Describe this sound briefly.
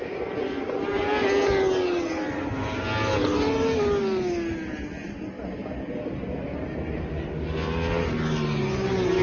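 Superbike racing motorcycles passing in groups at full race pace, their high-revving engine notes falling in pitch again and again, in about three waves.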